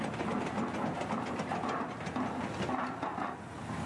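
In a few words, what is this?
excavator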